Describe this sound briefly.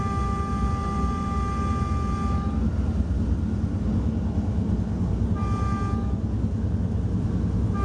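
Diesel light rail car's horn heard from inside the passenger cabin: two long blasts, a short one and a long one, the pattern of the grade-crossing signal, over the steady running of the diesel engine and the wheels on the rails.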